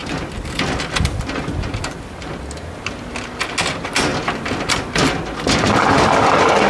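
Latch of a wooden lattice sliding door clicking and rattling as it is worked, then the door sliding open on its track with a loud rolling rush from about five and a half seconds in that fades just before the end.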